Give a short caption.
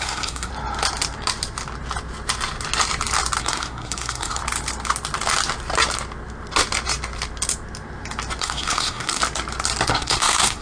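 Paper rustling and crinkling as it is handled, with scattered small clicks.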